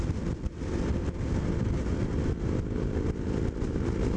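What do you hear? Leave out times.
Kawasaki motorcycle cruising at road speed, heard from the rider's position.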